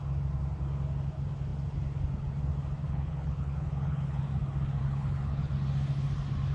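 A steady low engine hum with a rough rumble beneath it.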